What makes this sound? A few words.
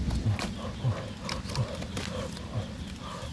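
campfire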